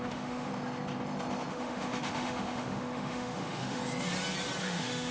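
A workshop electric motor running steadily, a constant hum over a noisy whirr, with faint scratchy tool sounds near the end.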